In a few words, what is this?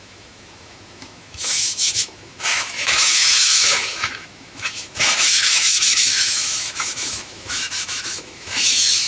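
paper rubbing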